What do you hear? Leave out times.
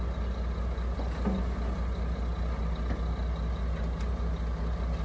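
Heavy diesel engines of a LiuGong crawler bulldozer and a dump truck running steadily while the truck raises its tipper bed.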